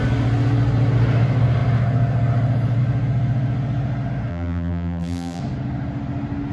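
Diesel locomotive of a GO Transit push-pull commuter train, an MP40PH-3C, running with a steady low drone as it pulls away and slowly fades. Rolling noise from the wheels on the rails is heard at first, easing within a couple of seconds.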